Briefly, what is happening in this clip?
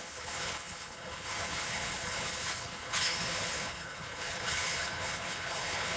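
Container wagons of an intermodal freight train rolling past, a steady rolling noise of wheels on rail with several high-pitched ringing tones held over it.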